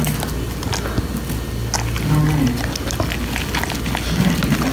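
Samoyed eating soft cake: faint chewing and licking with scattered small mouth clicks.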